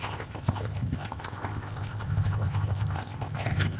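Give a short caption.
A pig and a wild boar eating fruit: continuous wet chewing, crunching and smacking, with a steady low hum underneath.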